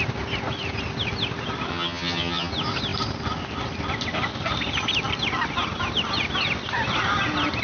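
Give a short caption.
Young backyard chickens and a turkey, about 14–15 weeks old, calling in their pen: many short, high, falling calls and clucks overlapping throughout.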